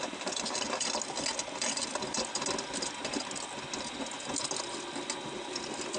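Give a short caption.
Underwater sound from a camera inside a crab trap.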